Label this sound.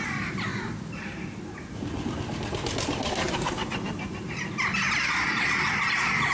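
birds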